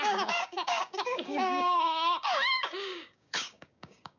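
Infant laughing with excited squeals, one long high squeal held about two seconds in, then a few short breathy bursts near the end.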